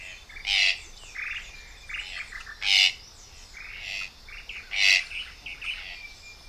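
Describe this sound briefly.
Chorus of tropical forest birds: many overlapping chirps and short calls.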